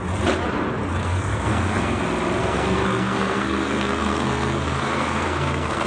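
Monster truck's supercharged V8 engine running and revving up and down in pitch as the truck manoeuvres.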